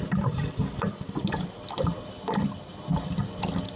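Reef aquarium overflow standpipe gurgling in irregular glugs as water and air are pulled down it together. With the main siphon drain's valve shut, the open standpipe alone is draining the tank, which makes the gurgling noise that a Durso or a running Herbie siphon silences.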